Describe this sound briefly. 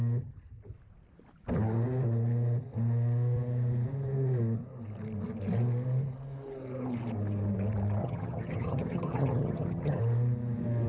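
Remote control fishing boat's motor running at speed, heard from a camera on the boat itself, as a steady pitched drone with water rushing past.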